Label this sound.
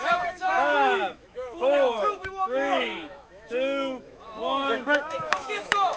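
shouting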